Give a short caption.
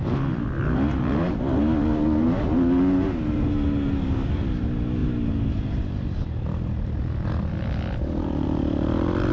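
Motocross bike engine at full racing pace, its revs rising and falling again and again as the rider accelerates, shifts and backs off around the track.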